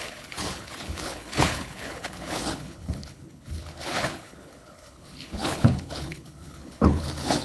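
Chopped corn silage being forked off a truck bed into held-open woven plastic sacks: scattered rustles and soft thumps as each forkful drops in, several coming close together near the end.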